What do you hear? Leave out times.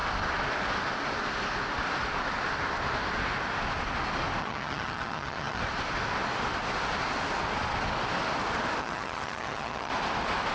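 Widebody jet airliner's engines at takeoff thrust during its takeoff roll, heard across the airfield as a steady broad rumble, mixed with road traffic.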